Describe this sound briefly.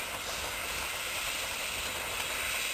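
Narrow-gauge Rio Grande K-36 steam locomotive No. 484 passing with its passenger train: a steady hiss of steam and exhaust over the rumble of the train.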